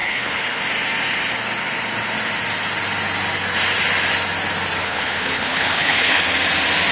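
Heavy truck approaching under the load of a long wind turbine blade, its diesel engine running with a steady low hum that grows gradually louder as it nears.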